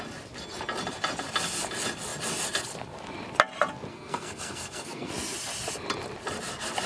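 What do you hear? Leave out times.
Wire brush scrubbing rust and grime off the bare rear wheel hub face of a 2005 Mazda 5 in quick back-and-forth strokes.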